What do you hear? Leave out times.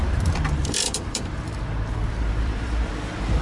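Knocks and rattles around a van.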